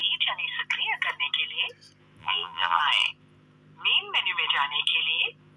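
Vi (Vodafone Idea) customer-care automated phone menu voice reading out options, heard through a smartphone's loudspeaker with a thin, telephone-line sound. It comes in three phrases, with short pauses about two seconds in and about four seconds in.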